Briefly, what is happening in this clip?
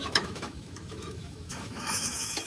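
Gas welding torch flame hissing steadily against a steel truck chassis rail.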